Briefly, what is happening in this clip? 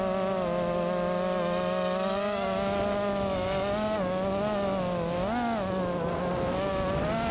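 A 5-inch FPV racing drone's motors and propellers whining in flight, heard from its onboard camera, the pitch rising and falling with the throttle.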